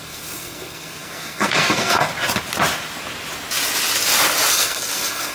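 A few sharp knocks in quick succession, then the rustling of a cloth sack being handled.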